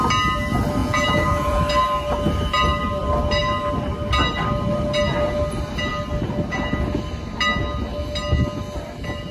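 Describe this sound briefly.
Steam locomotive No. 89 pulling slowly into the station.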